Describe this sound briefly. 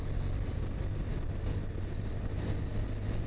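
Motorcycle engine running while riding, with air rushing past the microphone.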